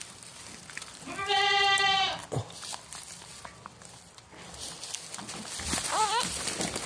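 Goat bleats: a loud, steady call about a second long starting about a second in, then a shorter, wavering, higher bleat a little after five and a half seconds in.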